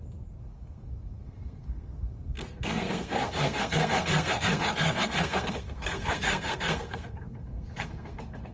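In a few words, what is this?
knife on wood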